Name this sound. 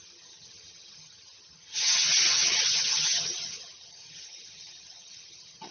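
hiss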